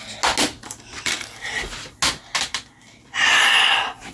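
Sharp clicks and clatter of plastic DVD cases and discs being handled, with a brief scraping rustle about three and a half seconds in.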